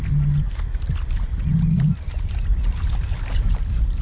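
Water sloshing and lapping over a steady low rumble, with two brief low hums in the first half.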